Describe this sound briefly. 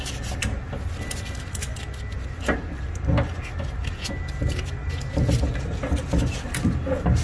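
Handling noise of wiring-harness leads and metal ring terminals being moved into place on an alternator's terminal studs: scattered small clicks and light rattles.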